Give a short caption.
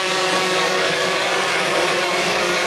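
A pack of 125cc micro sprint cars racing, several two-stroke engines running at high revs together in a steady, overlapping drone.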